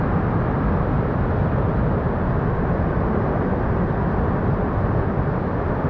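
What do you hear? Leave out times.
Large waterfall with a steady rushing roar of falling water.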